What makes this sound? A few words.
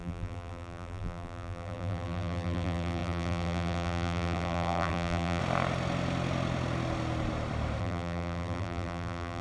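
light aircraft engine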